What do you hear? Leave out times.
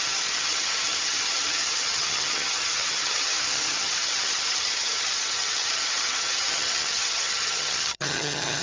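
Rotary jade-carving handpiece spinning steadily with its pointed bur against a jade pebble, a continuous motor whir over a broad hiss.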